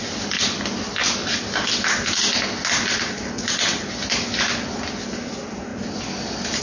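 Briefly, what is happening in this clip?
Paper flour sack being pulled and worked open by hand.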